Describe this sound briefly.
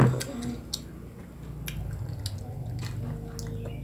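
A child chewing a mouthful of rice and spicy tongkol balado fish, with small wet clicks and smacks from the mouth and fingers.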